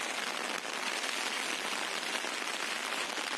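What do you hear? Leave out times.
Steady rain falling, an even hiss throughout.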